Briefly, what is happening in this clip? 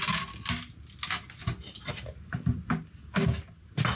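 A blade chopping a section of nứa bamboo: a run of sharp knocks and splintering cracks as the stalk is cut through.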